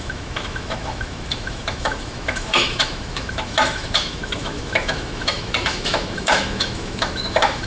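Wrench and hand tools clicking and clinking on metal fittings as nuts are worked loose at an old engine's carburetor, in scattered sharp ticks with a few louder clanks.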